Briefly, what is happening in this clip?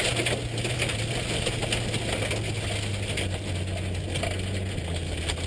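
Subaru rally car's engine running steadily at moderate speed, under a constant crunching and crackling of gravel and tire noise. The car is being driven on a flat right-front tire.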